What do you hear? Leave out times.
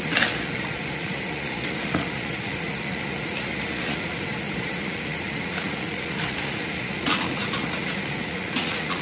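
Crisp fried kerupuk crackers crackling and clicking irregularly as they are handled and dropped into a glass jar, over a steady low hum.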